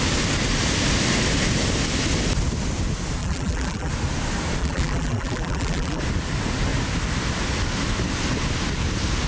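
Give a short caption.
Wind noise on the microphone over the steady wash of breaking ocean surf, with a deep rumble underneath.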